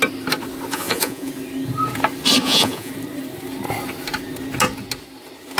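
Scattered small clicks and scrapes of a screwdriver and a metal split pin against the plastic fittings inside a toilet cistern as the pin is worked into the linkage, with one sharper click about four and a half seconds in. A steady low hum runs underneath.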